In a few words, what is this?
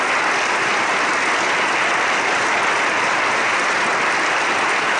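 audience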